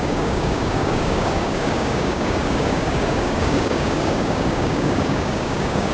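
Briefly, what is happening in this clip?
Storm ambience.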